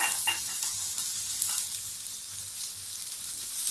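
Garlic and green chili paste with spices sizzling faintly in a little oil in a metal kadai on a low flame, with a few light clicks near the start.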